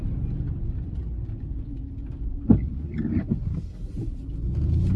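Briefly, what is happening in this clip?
Ram 1500 engine and stock factory exhaust heard from inside the cab with the windows up: a low drone that rises in pitch as the truck pulls away and drops back as it shifts.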